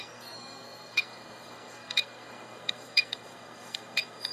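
GQ GMC-300 Geiger counter clicking at irregular intervals, about two sharp clicks a second, each click a count of radiation from the thorium glass in a Super-Takumar 55 mm f/2 lens.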